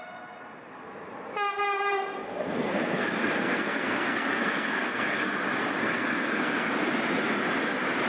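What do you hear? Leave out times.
Freight train's Class 483 electric locomotive sounds its two-tone horn as it approaches at speed.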